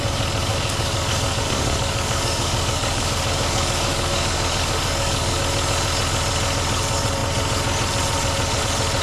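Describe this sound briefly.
Farm tractor engine running steadily at low revs, a constant hum.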